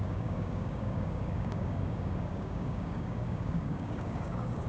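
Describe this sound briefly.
A steady low mechanical hum, like a motor running.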